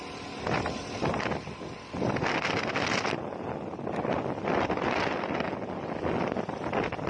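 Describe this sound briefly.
Wind buffeting the microphone of a motorcycle riding at speed, loud and gusty, with the bike's engine running underneath.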